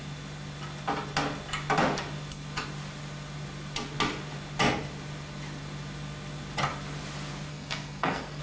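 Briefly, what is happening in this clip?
Screwdriver tightening motherboard mounting screws into a metal backplate.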